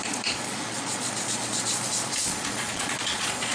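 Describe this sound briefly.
Typing on a computer keyboard: irregular key clicks in quick runs and pauses, over a low steady hum.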